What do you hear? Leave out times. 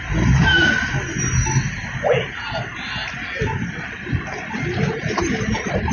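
City street noise with road traffic and faint distant voices, mixed with the handling and footstep noise of someone walking while holding the phone.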